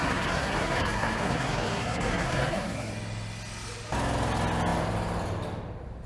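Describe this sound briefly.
Steady noise of construction machinery in a tunnel under repair.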